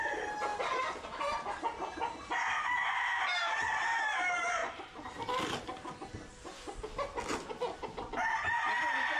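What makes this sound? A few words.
rooster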